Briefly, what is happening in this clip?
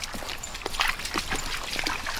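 A dog wading through shallow creek water, its legs splashing irregularly, over the trickle of the low creek.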